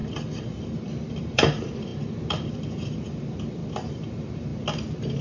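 Scattered light clicks and knocks from a black cylindrical object being handled, about half a dozen, with one louder knock about one and a half seconds in.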